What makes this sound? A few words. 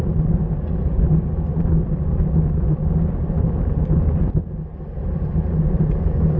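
bicycle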